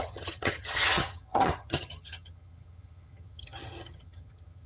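Handling noise from a VHS tape case: a few sharp plastic clicks and knocks in the first two seconds, then quiet.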